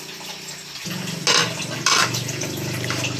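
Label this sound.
tableware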